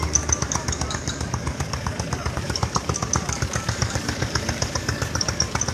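Outboard motors of rescue boats running on the river, an even rapid chugging of several beats a second.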